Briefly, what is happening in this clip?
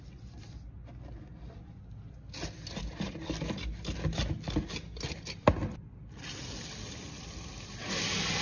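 Whole fish being cleaned by hand.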